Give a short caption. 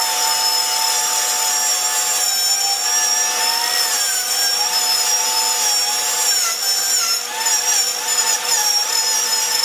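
Compact handheld router running continuously as it cuts a shallow channel into a wooden board.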